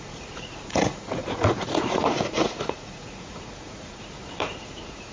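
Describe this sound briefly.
A small metal spoon scraping and scooping crumbly pink oyster mushroom grow-kit substrate and packing it into a hollow cork bark tube.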